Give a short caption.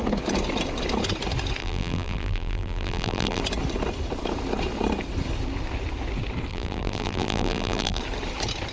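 Mountain bike riding down a rough trail, heard from on board: a steady rumble and hiss of rushing air and tyres, with many small clacks and rattles as the bike runs over bumps.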